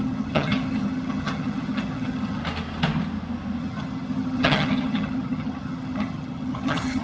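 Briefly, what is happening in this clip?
Hyundai 220 crawler excavator's diesel engine running steadily as it digs, with scattered short clanks and scrapes from the bucket working the soil.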